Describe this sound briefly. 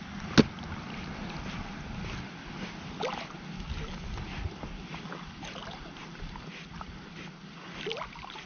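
Small waves lapping and sloshing against a float tube on choppy water.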